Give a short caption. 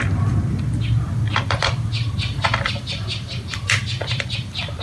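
A bird pecking dry dog kibble in a plastic bowl.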